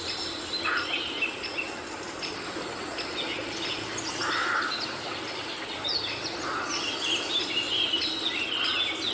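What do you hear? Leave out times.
Rainforest ambience: many birds chirping and calling at once, sharp short calls overlapping throughout, over a steady background hiss.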